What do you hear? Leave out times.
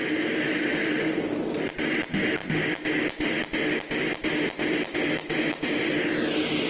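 Stainless-steel precision cold welding machine (SCGCS16) welding a thin stainless sheet.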